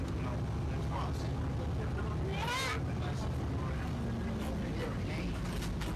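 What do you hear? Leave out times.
Inside a moving bus: a steady, loud engine and road rumble, with indistinct voices now and then.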